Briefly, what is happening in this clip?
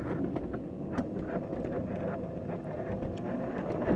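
Battery-electric 7½-inch gauge ride-on locomotive running along the track: steel wheels rolling on the rails with frequent clicks.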